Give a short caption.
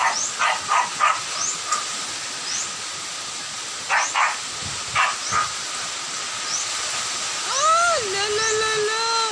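A dog barking repeatedly in clusters of short barks, over the steady rush of strong wind and rain.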